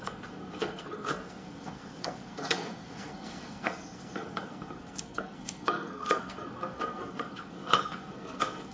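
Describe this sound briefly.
Grooming shears snipping the dog's coat.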